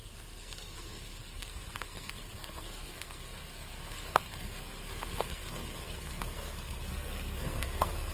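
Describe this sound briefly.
Small pickup truck driving up a dirt road toward and past, its engine and tyres on gravel growing steadily louder. Scattered small clicks and pops of stones under the tyres.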